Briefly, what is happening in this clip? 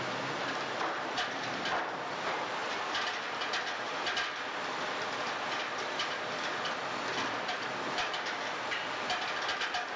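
Sawmill machinery running: a steady mechanical din with frequent knocks and clatter of wood.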